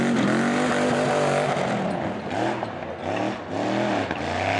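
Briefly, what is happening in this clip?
Lifted mud truck's engine revving hard under full throttle on a dirt course. The revs swing up and down early on.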